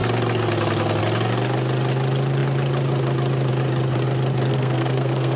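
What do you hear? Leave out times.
Mega truck engine running steadily at low speed.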